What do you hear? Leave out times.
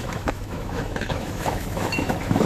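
Popped popcorn being shaken out of a paper microwave-popcorn bag into a glass bowl and stirred by hand.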